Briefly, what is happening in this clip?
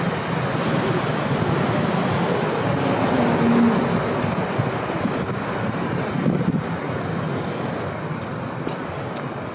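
Urban street ambience: steady traffic noise from the surrounding streets, with faint, indistinct voices of people passing by.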